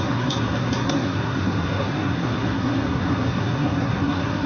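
Steady hum of a kitchen appliance's fan running, with a few light clicks in the first second and a short cluster of clicks near the end as a spoon knocks against the seasoning tub.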